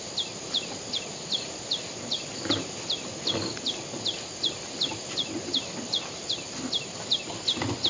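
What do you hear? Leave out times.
Rural outdoor ambience.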